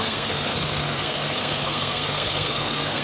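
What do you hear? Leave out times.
Multi-spindle yarn twisting machine running.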